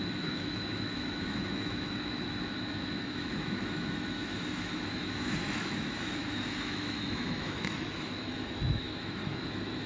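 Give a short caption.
KJG sewage-sludge dryer running.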